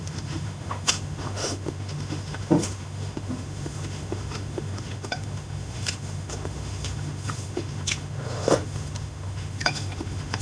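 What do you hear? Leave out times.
Person eating spicy instant noodle soup.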